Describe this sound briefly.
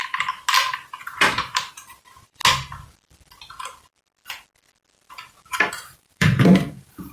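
Plastic Lego bricks clicking and rattling in quick clusters as pieces are handled and pressed together by hand.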